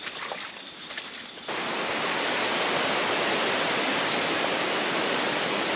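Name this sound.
water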